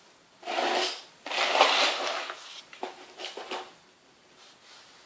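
Handling noise: two scraping, rustling spells of about a second each, then a few light clicks, and then it goes quiet.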